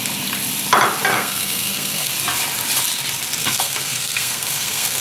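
Raw potato sticks sizzling as they start to fry in hot oil in a frying pan, with a sharp clack about half a second in and a few lighter taps.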